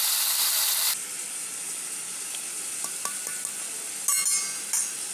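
Onion and tomato masala sizzling in oil in a kadhai, cut off abruptly about half a second in. Then a few light ticks and two sharper ringing clinks of a steel spoon against a steel bowl of gram flour.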